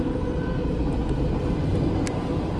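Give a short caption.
CSX mixed freight train.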